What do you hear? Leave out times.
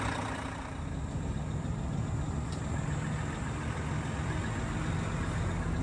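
A heavy truck's diesel engine idling steadily with a low, even hum.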